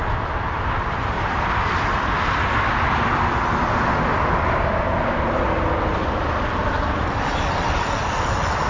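Steady roar of freeway traffic with a low rumble underneath; a higher hiss joins about seven and a half seconds in.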